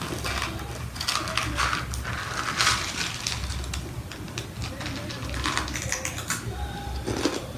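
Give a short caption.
Close-miked eating sounds: scattered crunchy clicks and crackles of chewing, mixed with a clear plastic cup being handled and tipped up to the mouth.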